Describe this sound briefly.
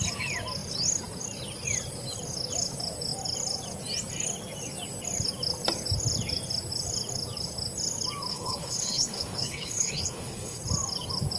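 Outdoor ambience of insects and birds: insects call in steady, rapidly pulsing trains over a constant high whine, with many short, quick chirps from birds scattered throughout.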